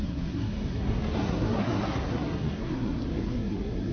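Ocean surf breaking and washing up a beach, with wind buffeting the microphone; the wash swells about a second in and eases off after two and a half seconds.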